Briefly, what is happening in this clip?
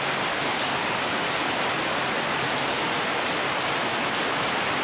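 Steady rain falling on a paved yard and street.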